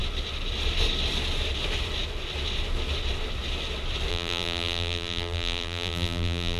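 Kawasaki motorcycle engine running steadily under way, with wind rushing over the helmet-mounted microphone.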